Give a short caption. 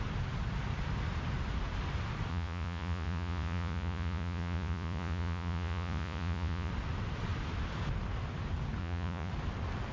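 Steady wind and rain of a severe tropical storm, with gusts buffeting the microphone in a constant low rumble under the hiss of the rain.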